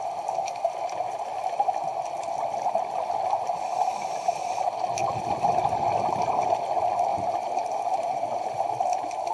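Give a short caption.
Scuba diver breathing through a regulator, heard underwater over a steady rushing background.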